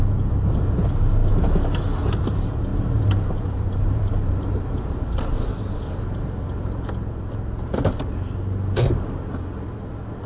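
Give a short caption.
Car running, heard from inside the cabin as it slows and pulls up, with a steady low rumble.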